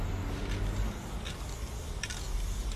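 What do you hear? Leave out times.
Aerosol spray-paint can hissing as black paint is sprayed onto a wall, with a steady low rumble underneath.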